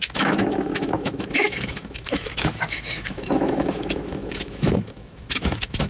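Live shrimp flicking and jumping on a plate after being doused with dipping sauce, making a fast, irregular run of sharp clicks and taps.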